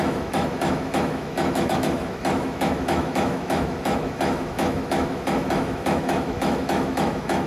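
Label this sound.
punch press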